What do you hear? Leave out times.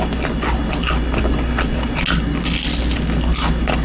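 Close-miked biting and chewing of Kyochon Honey Combo fried chicken: the crisp coating crunches in many short, irregular cracks as it is bitten and chewed.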